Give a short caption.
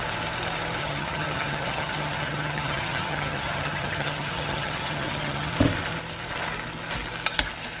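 Kimchi frying in sesame oil in a pot, sizzling steadily as a wooden spatula stirs it, with occasional knocks of the spatula against the pot.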